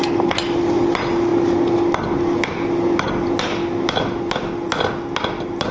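Hammer blows on a white-hot grader-blade plate being forge welded to the face of a Harbor Freight 55 lb cast iron anvil, about two strikes a second, the first one ringing. A steady hum runs underneath.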